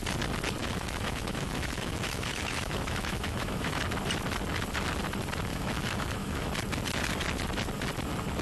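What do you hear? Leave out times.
Motorboat running at speed: a steady engine drone mixed with wind buffeting the microphone and the rush of the churning wake.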